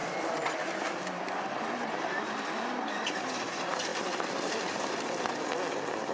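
Rallycross Supercar engines racing around the circuit, their revs rising and falling, with scattered sharp cracks over the steady engine noise.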